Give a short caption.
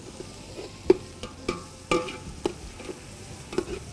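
Onions frying in oil in a metal pot, stirred with a spoon that knocks and scrapes against the pot in irregular strokes over a light sizzle.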